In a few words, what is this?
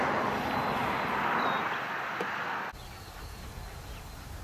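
train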